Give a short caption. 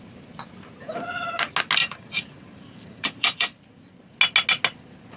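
Sharp taps and knocks of a hammer on bricks as they are set in place, coming in several quick clusters. A farm animal calls a few times in the background.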